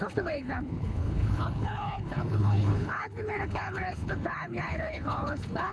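A voice speaking throughout, in words that were not transcribed, over a steady low vehicle rumble. The sound cuts in suddenly just after the start.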